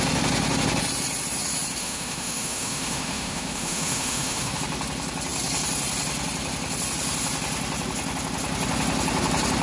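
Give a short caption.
Engine-driven homemade bandsaw mill running steadily while its band blade cuts through a teak log.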